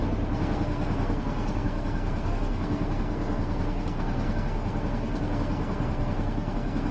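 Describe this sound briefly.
Polaris Ranger UTV engine idling steadily.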